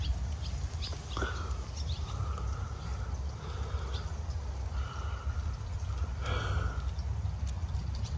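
Domestic hens giving a few soft, short calls while they feed on fruit, over a steady low rumble.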